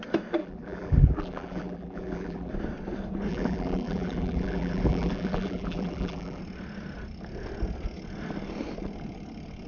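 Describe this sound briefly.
2020 Specialized Fuse 27.5+ mountain bike ridden along a dirt trail: tyres rolling and the chain and drivetrain rattling steadily.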